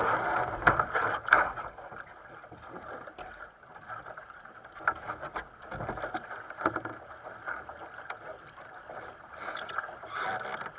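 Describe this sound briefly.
Water rushing and splashing along a sailing dinghy's hull as it sails, with frequent short slaps and knocks.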